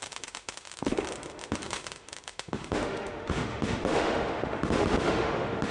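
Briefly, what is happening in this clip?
Two consumer fireworks batteries, Funke Frozen Blood and Funke Kamuro Variations, firing together. A few scattered shots come first.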